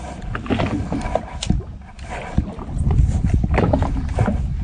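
Wind rumbling on the microphone, louder from about halfway through, with scattered light clicks and knocks from a baitcasting reel being cranked in short turns to work a slow-pitch jig.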